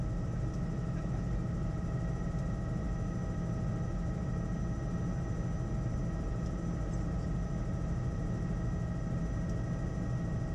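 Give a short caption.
Helicopter in flight: a steady low drone of rotor and engine with a steady high whine on top.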